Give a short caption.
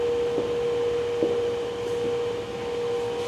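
Room tone: a steady, single-pitched mid-range hum with a few faint clicks.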